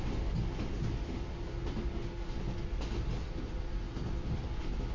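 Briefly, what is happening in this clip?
Running sound inside a JR 113 series electric motor car at speed: a steady rumble of the wheels on the track, with scattered rail-joint clacks.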